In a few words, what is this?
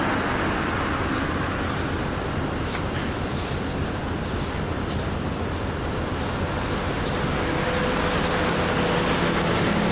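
vehicle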